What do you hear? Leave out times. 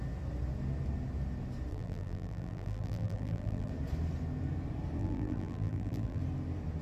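Scania L94UB bus under way, heard from inside the cabin: its 9-litre five-cylinder diesel pulls through the gears of a ZF Ecomat automatic. The engine note rises and drops with each change, over a steady rumble from road and body.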